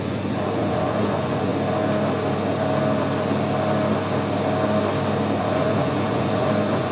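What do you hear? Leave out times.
Metal lathe running while a 10 mm reamer is fed through a drilled hole in a spinning bar: a steady mechanical hum.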